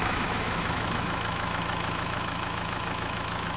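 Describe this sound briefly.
Farm tractor's diesel engine running steadily while its front-end loader lifts a large square straw bale.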